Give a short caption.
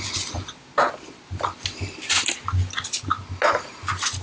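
Small plastic lotion-stick tubes and caps being picked up and set down on a wooden tabletop: irregular light clicks and taps of plastic on wood, some with a soft thump.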